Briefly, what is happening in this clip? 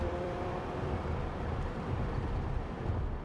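Mazda RX-8's twin-rotor Renesis rotary engine accelerating on a stock muffler, its note climbing in three long rising pulls with a drop in pitch between each as it shifts up.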